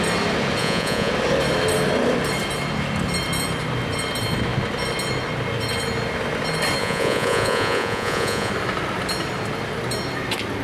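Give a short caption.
Level-crossing warning bells ringing in steady, evenly repeated strokes while the barriers are down, a warning that a train is due.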